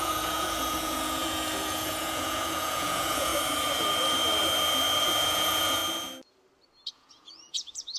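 Electric air blower running steadily with a hum to keep an inflatable water-slide pool blown up. It cuts off abruptly about six and a half seconds in, and a few bird chirps follow near the end.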